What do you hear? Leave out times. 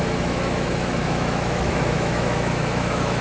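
R160 subway train standing at an underground platform with a steady, even hum from its onboard equipment.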